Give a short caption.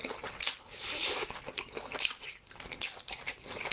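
Close-miked biting and chewing of a honey-glazed chicken drumstick: sticky, wet mouth sounds with crunching as meat is pulled off the bone.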